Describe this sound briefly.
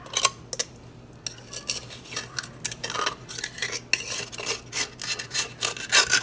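Kitchen knife scraping against the inside of a geoduck clam's shell in quick, irregular strokes with sharp clicks, working the clam's body free of the shell.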